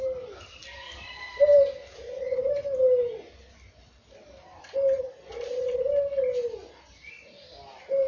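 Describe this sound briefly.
A caged white Barbary dove (puter putih) cooing over and over.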